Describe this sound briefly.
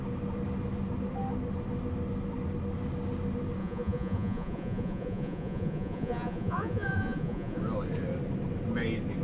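Combine harvester running steadily while cutting beans, heard from inside the cab: an even machine drone with a constant hum.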